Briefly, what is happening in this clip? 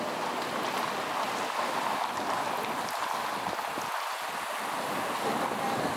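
Steady hiss of tyre and wind noise from a car driving along a city street, heard through a camera mounted on the car's roof, with air rushing over the microphone.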